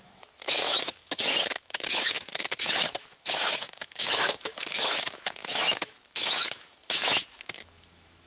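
Footsteps crunching through cold, dry snow at about minus 21 °C: a dozen or so steady strides, stopping about a second before the end.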